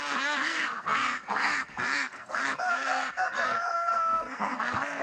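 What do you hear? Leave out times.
A mixed flock of chickens, ducks and a goose calling together: hens clucking throughout.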